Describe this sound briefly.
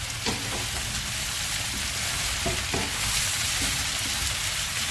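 Potatoes, sausages and onion frying in a pan with a steady sizzle, freshly added tomato wedges among them. A few sharp knocks of a wooden spatula against the pan as the food is stirred.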